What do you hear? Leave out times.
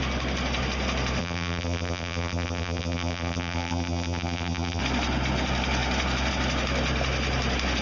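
Tractor engine running steadily, driving a boom-mounted hydraulic brush trimmer whose cutting head chops grass and brush.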